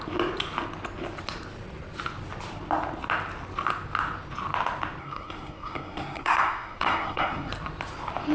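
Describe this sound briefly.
Close-miked biting and chewing of a piece of baked terracotta clay: sharp, irregular crunches with wet mouth sounds.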